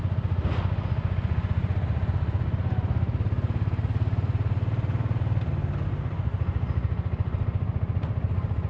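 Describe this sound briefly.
Auto-rickshaw's small engine running steadily while driving in traffic, heard from inside the open cabin with road noise.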